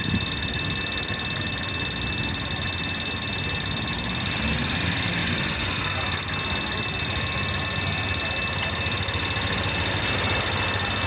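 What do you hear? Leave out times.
Railroad level-crossing warning bell ringing steadily while the barriers are down, with a low traffic rumble underneath.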